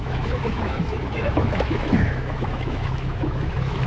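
Boat engine hum with water rushing and bubbling, heard through a camera held underwater beside a marlin's head.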